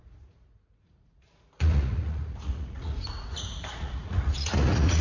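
Table tennis play in a sports hall: near silence, then about two seconds in a sudden busy din sets in, with sharp ball clicks and short high squeaks over steady hall noise.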